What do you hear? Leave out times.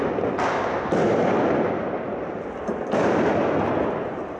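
Fireworks going off: about five sharp bangs at uneven intervals, each trailing off in a long echoing tail.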